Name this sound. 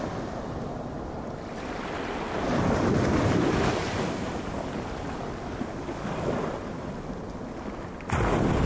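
sea waves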